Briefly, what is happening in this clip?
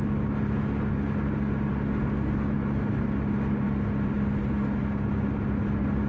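Steady road and engine noise heard inside a moving car's cabin, an even drone with a constant low hum.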